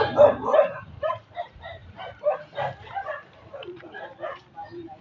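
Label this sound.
dog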